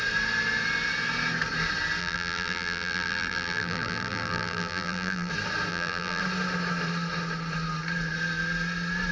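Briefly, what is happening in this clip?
Datsun 510 race car's four-cylinder engine heard from inside the cabin, accelerating hard up through the gears, its pitch climbing and dropping back at each upshift.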